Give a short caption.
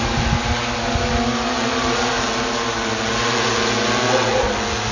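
Agricultural crop-spraying drone's rotors humming as it flies overhead: several steady tones over a rushing noise.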